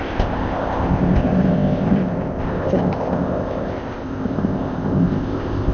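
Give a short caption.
Outdoor street ambience with motor traffic running past.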